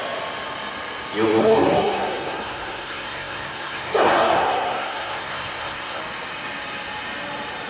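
A man's voice speaking into a microphone, in two short phrases about a second in and about three and a half seconds in, with pauses between them over a steady hiss.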